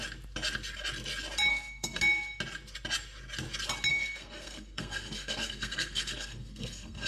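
Metal spoon scraping and stirring around a small stainless steel saucepan of hot oil, a continuous rasping broken by frequent clinks, several of which leave the pan ringing briefly.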